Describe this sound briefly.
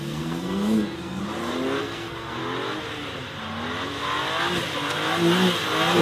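BMW M4 Competition's twin-turbo 3.0-litre inline-six revving up and down over and over as the car is held in a drift on a wet skid pan.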